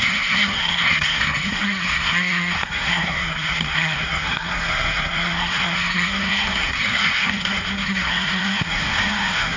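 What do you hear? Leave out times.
Citroën Saxo VTS 16V rally car's 1.6-litre 16-valve four-cylinder engine driven hard on a stage, the revs climbing and dropping again and again through gear changes and corners, over steady wind and road noise.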